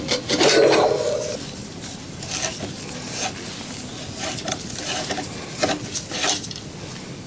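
Metal hand tool clinking and scraping in the crank-arm bolt of an e-bike's Bosch drive unit: a few sharp clicks, a louder scrape about half a second in, then scattered knocks and clinks.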